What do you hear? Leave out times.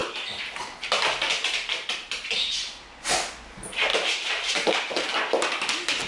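Young Rhodesian Ridgeback play-boxing: claws clicking and skittering on a wooden parquet floor and paws slapping at hands, with several short noisy bursts of sound from the dog between quieter moments.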